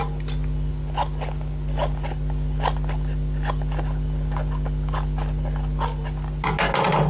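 Scissors snipping around the edge of a fabric cone: a string of short, sharp clicks over a steady low hum, with a louder rustling burst near the end.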